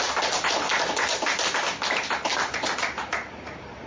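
A small group of people applauding, the clapping thinning out and stopping about three and a half seconds in.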